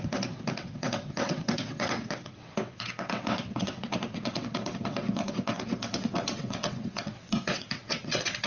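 Hand screwdriver turning screws into a dishwasher's new plastic sump through the steel tub: a run of irregular small clicks and scrapes.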